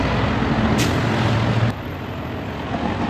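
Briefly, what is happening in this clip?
A nearby motor vehicle running: a steady low engine hum under broad road noise.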